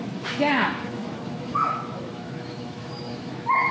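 Dog giving three short, high-pitched yips or whines, the last one the loudest.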